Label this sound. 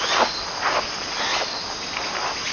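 footsteps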